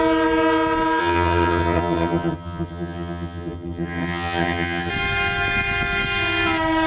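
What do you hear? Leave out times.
Diesel locomotive's multi-note air horn blowing the grade-crossing signal as the Nebraska Zephyr streamliner approaches: long, long, short, long. The last blast cuts off as the stainless-steel cars begin rolling past.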